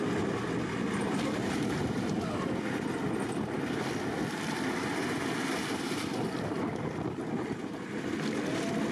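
4x4 SUV engine running under load as its mud-caked tyres churn through deep, wet peat mud, with wind on the microphone.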